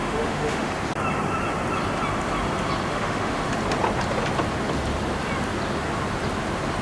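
Gulls giving short, scattered cries over a steady background hiss, with one sharper cry at the very end.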